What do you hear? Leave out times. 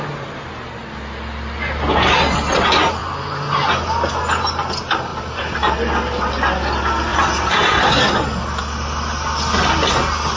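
Caterpillar D7G crawler bulldozer's six-cylinder diesel engine running steadily under load, with irregular sharp knocks and cracks as its rear ripper tears into rock and earth.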